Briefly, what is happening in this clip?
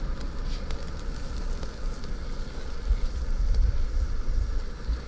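Wind rumbling and buffeting the microphone over a crackling wood campfire, with a few faint pops from the fire.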